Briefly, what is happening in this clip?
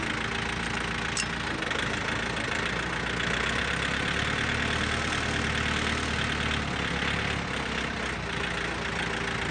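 John Deere compact tractor's engine running while the tractor drives and carries a loaded front-end loader bucket.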